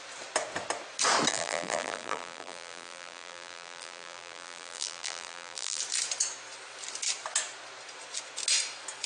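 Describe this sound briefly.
Quinces being washed by hand in a stainless-steel bowl in a sink.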